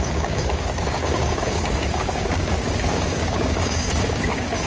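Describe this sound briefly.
Many horses' hooves clip-clopping irregularly on a hard surface, over a steady low rumble.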